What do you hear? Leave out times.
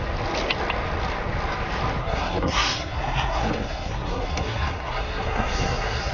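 Wind buffeting the microphone of a handlebar camera on a moving road bike: a steady rumbling rush of air, with faint road noise under it.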